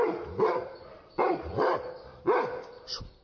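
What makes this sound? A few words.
dog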